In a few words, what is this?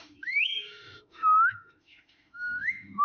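parrot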